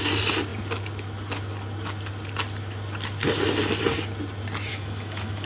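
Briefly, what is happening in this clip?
Close-up table noises while eating from a bowl.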